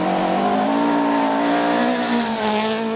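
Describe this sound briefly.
Rally cars passing one after another on a gravel stage, among them a Skoda Fabia S2000 and Ford Escorts: engines revving hard and falling away between gear changes as each car slides through a corner. The sound changes abruptly several times as one car gives way to the next.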